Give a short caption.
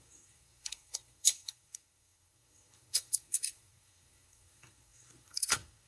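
Metal hand tools clicking and clinking as a wrench is picked up and fitted to the spark plug, in short sharp clusters.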